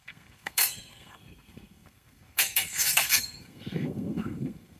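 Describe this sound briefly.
Steel longsword blades clashing in sparring.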